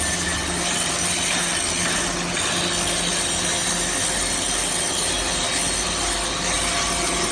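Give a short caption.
Hydraulic metal-chip briquetting press running: a steady low motor and pump hum under a continuous rasping hiss of machinery.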